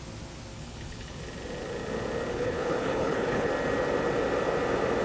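80 mm cooling fan on a Vantec EZ Swap M3500 mobile rack running at its low-speed setting. A steady whoosh of moving air with a faint whine comes up about one and a half seconds in, as the fan gets going, and then holds steady.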